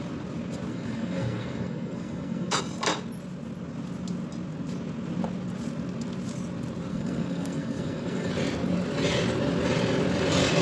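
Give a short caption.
Silicone spatula stirring a thick mix of fried chana dal grains and sugar syrup in a steel pot.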